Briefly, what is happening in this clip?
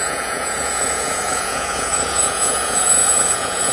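Radio-controlled model excavator running its motors continuously as it digs and swings, a steady mechanical whine and hum whose pitch wavers a little with the work.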